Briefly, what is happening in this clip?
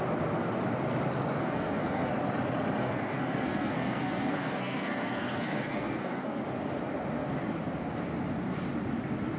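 Class 47 diesel locomotive's Sulzer twin-bank V12 engine running at a standstill, a steady throbbing note.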